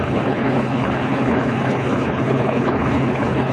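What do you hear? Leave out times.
Interior drone of an MCI D4500CL coach at highway speed: its Cummins ISM straight-six diesel and Allison automatic transmission running steadily under heavy tyre and road noise, heard from inside the cabin.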